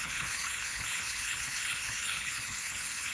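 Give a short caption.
Steady hiss of a pressurised cleaning jet working over foam-covered car pedals.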